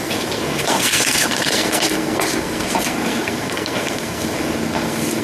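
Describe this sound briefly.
Soft, scratchy swishes of a paintbrush spreading Mod Podge over paper, with paper pages being handled and pressed down. A faint steady hum sits underneath.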